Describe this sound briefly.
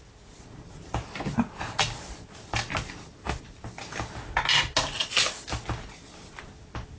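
Paper and cardstock being handled on a craft cutting mat: scattered light rustles and taps.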